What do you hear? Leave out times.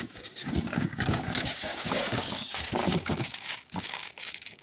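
Plastic bags and packaging rustling and crinkling as rubbish is rummaged through by hand.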